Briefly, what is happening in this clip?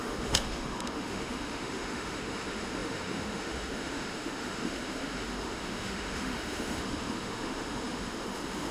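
Small stream rushing over a little cascade and riffles: a steady watery hiss.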